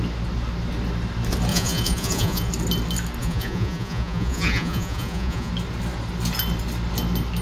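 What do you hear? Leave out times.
Budgerigar bathing in a clip-on plastic cage bath: scattered bursts of splashing and wing-flapping in the water.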